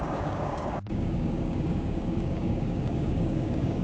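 Steady cabin noise of a Boeing 777-300ER in flight: rushing air and the drone of its GE90 engines. It breaks off for an instant about a second in, then resumes a little louder and deeper.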